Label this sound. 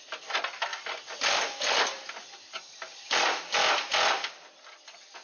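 power tool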